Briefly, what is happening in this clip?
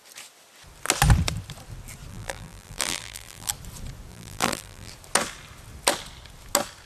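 Gränsfors Bruk Wildlife hatchet chopping a branch off a log: about eight sharp blows of the steel head biting into wood.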